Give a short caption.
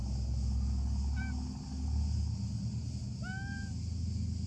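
A cat meowing.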